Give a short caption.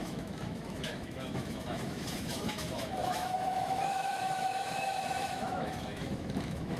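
Steam-hauled carriage running along the track with a steady rumble and clicks over the rail joints, heard from inside the carriage.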